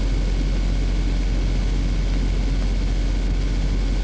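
Steady low electrical hum under an even hiss, the background noise of an old home-video camcorder recording.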